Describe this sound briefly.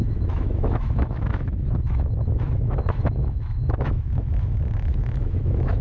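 A ridden horse's hoofbeats in a steady run on sand footing, with wind rumbling on a helmet-mounted microphone.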